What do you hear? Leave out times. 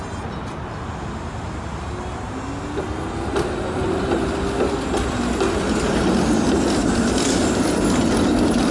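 TTC CLRV streetcar rolling out of a tunnel and around a curved loop track.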